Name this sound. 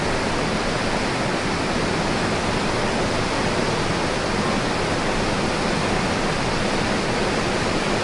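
waterfall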